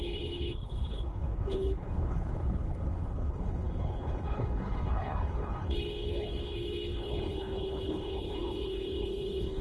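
Vehicle horns honking in a traffic jam over a steady low traffic rumble. There is a short two-tone honk at the start, a quick toot about one and a half seconds in, and a long held two-tone horn blast from about five and a half seconds in, lasting about four seconds.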